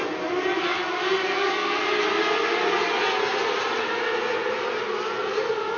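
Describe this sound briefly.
Engines of a pack of 600cc micro sprint cars racing together, heard faintly as one steady drone made of several overlapping pitches that rise and fall.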